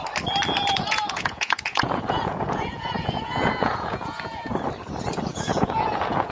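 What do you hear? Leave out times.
Spectators and players shouting and calling out across an outdoor football field during a play.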